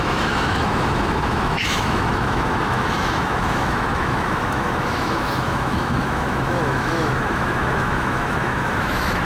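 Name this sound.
traffic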